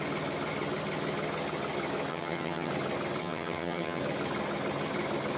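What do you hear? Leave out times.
A farm vehicle's engine running steadily at an even speed.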